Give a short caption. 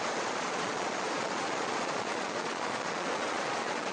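Shallow river rushing steadily over rocks and small rapids, an even, unbroken roar of water.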